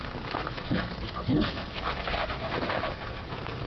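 A dog making several faint, short sounds a second or so apart, the loudest about one and a half seconds in.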